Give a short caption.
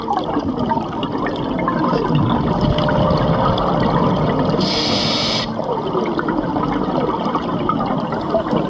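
A scuba diver breathing through a regulator underwater.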